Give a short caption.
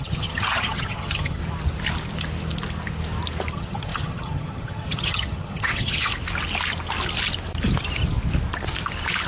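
Hands squelching and sloshing through soft wet mud and shallow water, in irregular short spells of wet noise.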